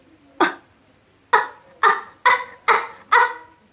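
A person's voice making six short grunted "uh" sounds: one, then after a pause five more in an even run, about two a second.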